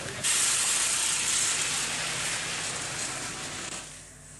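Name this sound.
background noise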